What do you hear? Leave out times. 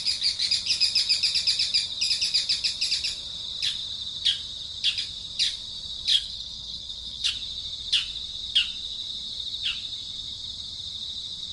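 Birds calling over a steady high-pitched insect drone.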